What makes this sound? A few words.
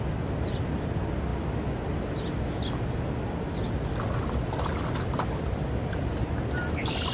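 bird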